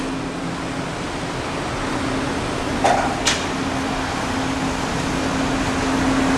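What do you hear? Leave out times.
A steady low mechanical hum under a constant rush of wind noise.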